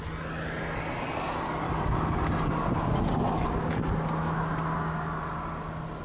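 Vehicle engine idling with a steady low hum, while a broad rush of road noise swells in the middle and fades away again.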